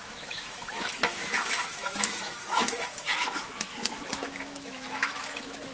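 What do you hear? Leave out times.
A long metal spoon stirring broth in a large aluminium pot, with sloshing and splashing of the liquid and repeated sharp clicks of the spoon against the pot.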